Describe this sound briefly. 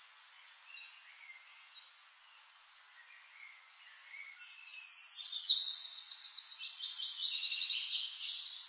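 Songbirds singing: chirps and fast trills in three bursts.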